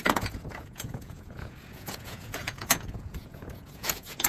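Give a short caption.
Arc welding on steel.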